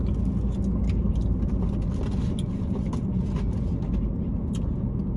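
Steady low rumble inside a car's cabin, with scattered faint clicks and taps of eating and handling food, and a faint low hum during the first second.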